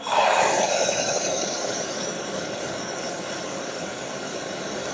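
High-pressure 100,000 BTU cast-iron propane wok burner running with a loud rushing flame noise. About a third of a second in it turns suddenly much louder as the gas pressure is turned up at the adjustable regulator, then settles slightly and holds steady.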